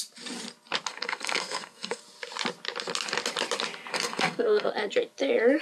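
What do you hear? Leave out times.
Clear plastic bag crinkling as it is slit and torn open with a knife, with irregular rustles and sharp clicks.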